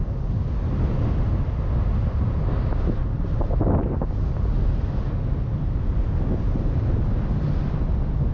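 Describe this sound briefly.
Steady wind noise buffeting the microphone of a camera on a moving bicycle.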